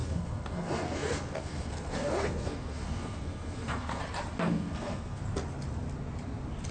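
Zipper of a drone's zippered hard-shell carrying case being run open, with wavering scraping strokes during the first couple of seconds. A single sharp knock about four and a half seconds in as the case contents are handled, over a steady low background rumble.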